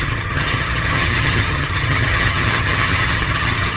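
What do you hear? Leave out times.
A 2007 Suzuki Burgman 400 maxi-scooter on the move: wind noise on the handlebar microphone over the engine and tyre noise.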